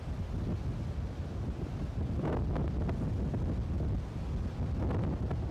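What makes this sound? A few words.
wind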